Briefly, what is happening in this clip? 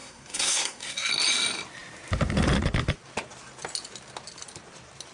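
Hand tools and small metal parts clinking and clattering on and off.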